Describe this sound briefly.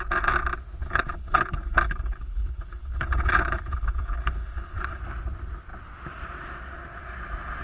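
Wind buffeting the microphone of a camera carried down a ski slope, over the steady hiss of skis sliding and scraping on packed snow.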